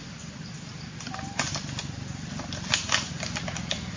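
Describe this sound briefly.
Scattered rustles and snaps in dry leaf litter as macaques move and handle things, over a steady low hum.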